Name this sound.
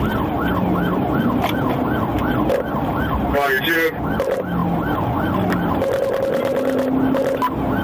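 police siren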